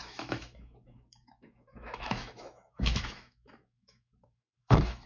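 Small cardboard box being handled on a cutting mat: scraping and rustling as it is slid and turned over, then two dull thunks, about three and five seconds in.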